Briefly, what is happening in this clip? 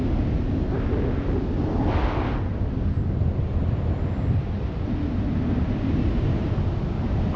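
Loud rushing wind buffeting a helmet-mounted camera's microphone during wingsuit freefall.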